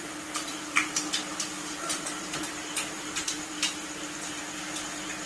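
Chopsticks clicking against ceramic rice bowls and plates while eating, light irregular clicks about once or twice a second, over a steady low hum.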